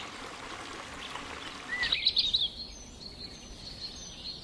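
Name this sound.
stream and birds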